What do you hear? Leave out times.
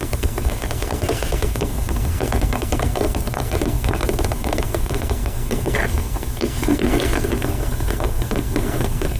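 Long fingernails tapping and scratching on a cardboard Funko Pop box and its clear plastic window: quick, irregular clicks with busier flurries here and there, over a steady low hum of phone-recording noise.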